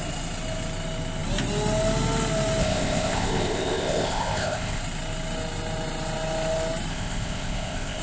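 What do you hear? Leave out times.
JCB backhoe loader's diesel engine running under hydraulic load, its pitch rising and falling as the backhoe arm is worked to brace the machine down a slope.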